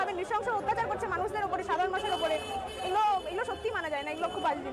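A woman speaking, with the chatter of a street crowd behind her.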